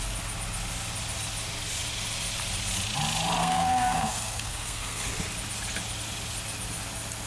Recorded on foot with a Marantz PMD661 and a pair of DPA4060s mounted to a home made stereo bar/pistol grip
TX, USA